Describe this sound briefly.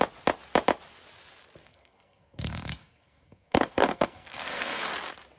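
Fireworks going off.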